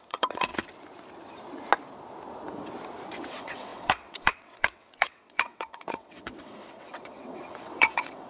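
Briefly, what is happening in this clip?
Hatchet chopping and splitting small pieces of wood into kindling on a wooden chopping block.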